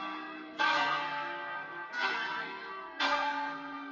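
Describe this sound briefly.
Church bells ringing.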